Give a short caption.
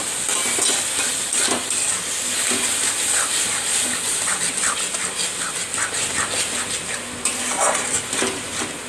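A metal spatula scrapes and knocks against a metal kadhai in irregular strokes as cooked ash gourd and melting jaggery are stirred. Under the strokes the mixture sizzles steadily in ghee.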